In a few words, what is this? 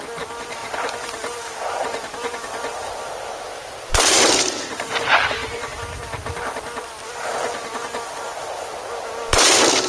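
pistol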